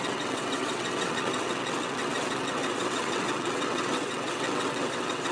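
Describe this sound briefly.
Small engine-driven jaw crusher running steadily while dump rock is fed in and crushed for samples.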